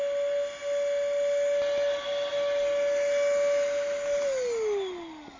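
Handheld electric air pump running steadily, sucking the air out of an inflatable boat's air floor. About four and a half seconds in it is switched off and winds down, its whine falling in pitch and fading.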